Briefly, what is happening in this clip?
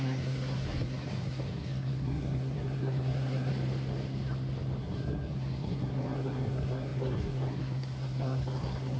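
Motorboat engine running steadily under way, with a constant low hum and wind rushing over the microphone.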